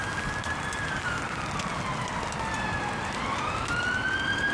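Emergency-vehicle siren wailing in one slow cycle, its pitch falling and then rising again. It sounds over the steady hiss of rain, with a few sharp drip clicks.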